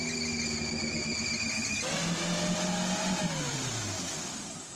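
Lifted Suzuki Jimny 4x4's engine revving hard and held at high revs while its tyres spin in slippery mud. About two seconds in the note drops to a lower held pitch, then the revs fall away near the end.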